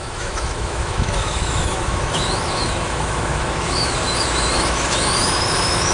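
Electric short course RC trucks racing: high-pitched motor whines that rise and fall as the drivers work the throttle, over a steady rushing noise that grows slowly louder.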